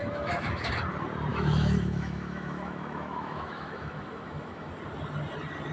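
Multi-trailer coal-hauling dump trucks passing on the road: a steady rumble of diesel engines and tyres with some rattling early on, swelling to its loudest about one and a half seconds in.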